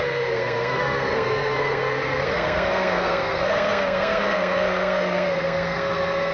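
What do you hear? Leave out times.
The brushless motors and three-blade 5-inch propellers of an FPV racing quadcopter (Racerstar 2205 2300KV motors), heard through its onboard camera.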